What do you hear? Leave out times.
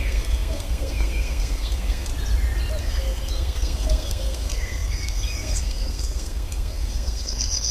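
Woodland birds singing.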